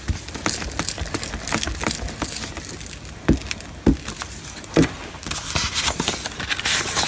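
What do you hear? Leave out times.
Paper envelopes rustling as they are handled, laid down and glued with a glue stick rubbed across the paper.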